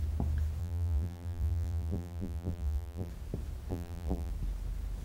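Marker writing on a whiteboard: a string of faint, irregular ticks and strokes of the pen tip, over a low steady hum.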